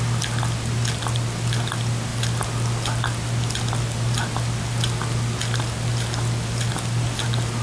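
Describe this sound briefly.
A greyhound licking dog ice cream out of a small cup: a quick, uneven run of wet licking and smacking clicks. A steady low hum sits underneath.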